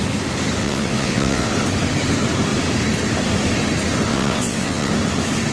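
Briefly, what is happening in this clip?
A freight train of steel tank cars rolling past at close range. The wheels on the rail make a steady, loud rumble with a rhythmic clickety-clack as the cars go by.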